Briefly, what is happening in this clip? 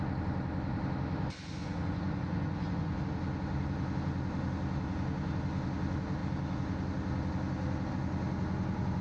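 Fire engine's diesel engine running steadily close by.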